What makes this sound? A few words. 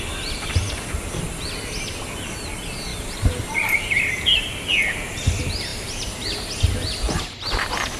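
bird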